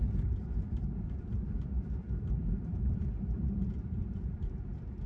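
Steady low rumble of tyre and road noise heard inside the cabin of a 2019 Tesla Model 3 electric car driving on a cold, snow-dusted road, with no engine note.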